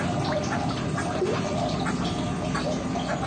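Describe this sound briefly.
Water dripping: irregular light ticks over a steady background.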